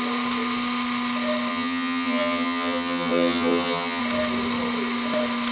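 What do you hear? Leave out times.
A steady buzz held at one unchanging pitch, with faint wavering sounds behind it.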